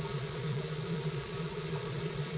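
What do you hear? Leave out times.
Steady low hum and rush of a fish-farm tank's water circulation.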